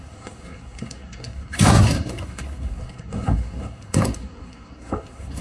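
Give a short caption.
Plastic hopper lid of a SaltDogg tailgate salt spreader being pushed down and latched into place.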